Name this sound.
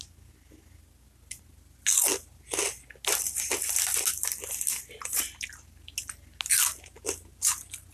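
chewing chips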